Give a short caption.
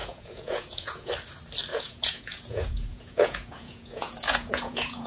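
Close-up chewing and biting of crunchy fast food, tortilla chips from a taco salad and fried chicken nuggets, with many short, irregular crunches and mouth sounds.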